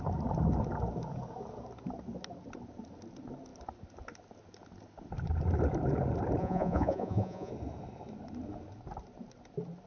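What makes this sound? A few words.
scuba bubbles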